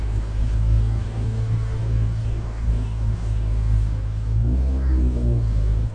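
A vehicle engine running at idle, a steady low hum, with an engine note that rises and falls briefly near the end.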